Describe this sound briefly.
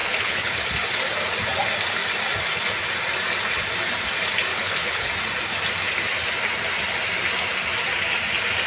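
Heavy rain falling steadily on paving stones and puddles, an even rushing hiss.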